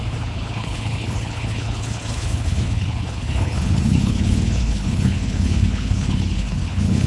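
Off-road 4x4's engine running at a steady low drone, then revving harder from about three seconds in as the vehicle pulls forward, the engine note pulsing and wavering.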